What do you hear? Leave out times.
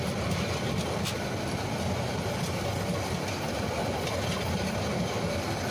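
Diesel locomotive and intercity passenger coaches passing close by at speed.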